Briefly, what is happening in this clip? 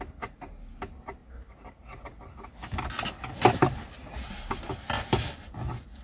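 A hand-held Torx driver undoing the two T20 bolts under a plastic steering-column cowling.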